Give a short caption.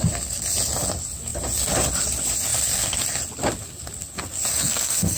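Racks of ribs sizzling on a wire grill over a wood fire, with several sharp clicks of the metal tongs against the grate as the meat is turned and moved.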